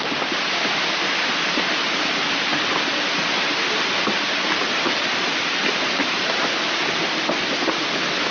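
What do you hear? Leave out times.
Steady rushing of a waterfall, with light, scattered footstep taps on stone steps.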